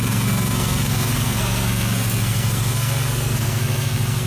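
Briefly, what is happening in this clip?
A steady low mechanical drone, like a running motor.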